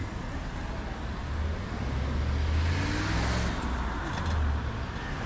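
Street traffic: cars running past, one passing close about two and a half seconds in, over a steady low rumble.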